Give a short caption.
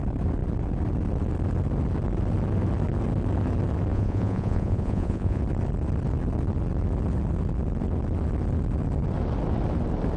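Yamaha XV950R's air-cooled V-twin running steadily while the motorcycle cruises at road speed, a deep, even engine and exhaust note with road noise over it.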